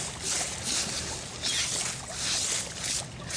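Dirt being brushed by hand off a stone flagstone: a series of short, hissing brushing strokes, about two a second.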